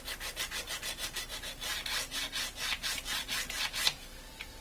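A sanding stick rubbing quickly back and forth on the edge of a plastic model-kit wing panel, about six strokes a second, smoothing off a nub so the part is clean for fitting. The strokes stop abruptly about four seconds in.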